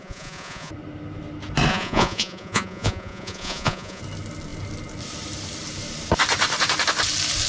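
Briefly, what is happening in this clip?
Scattered knocks, clicks and handling noises of food preparation on a plastic cutting board.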